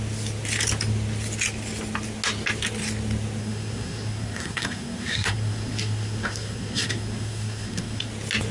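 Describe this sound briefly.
Scissors cutting paper: irregular short snips and clicks, faint overall, with paper being handled. A faint steady low hum runs underneath.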